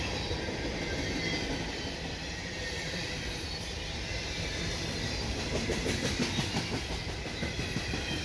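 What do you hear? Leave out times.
CSX freight train of containers on flatcars rolling past close by: a steady rumble and clatter of wheels on the rails, with a thin high wheel squeal, over wind noise on the microphone.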